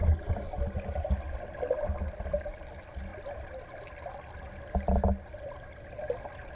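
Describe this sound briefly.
A swimmer's strokes heard underwater in a pool: muffled rushing and gurgling water with irregular low surges as the arms and kicks churn past.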